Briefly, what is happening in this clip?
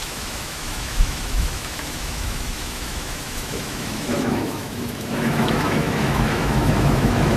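Steady rain falling on the Anderton Boat Lift's wet iron structure.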